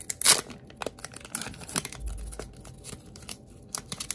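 A Pokémon TCG Rebel Clash booster pack's foil wrapper being torn open: one loud rip about half a second in, then scattered crinkling as the wrapper is pulled apart.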